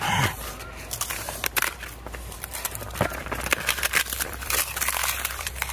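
People eating rice by hand from dry disposable plates, close up: a dense run of crinkling and crackling from the plates being handled, mixed with chewing and lip-smacking clicks.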